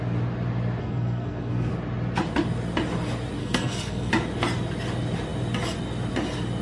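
Metal ice cream spatulas scraping and tapping on the steel cold plate of a rolled ice cream machine, rolling up ice cream and then scraping the plate. From about two seconds in come repeated sharp metallic taps and clicks, over a steady low hum.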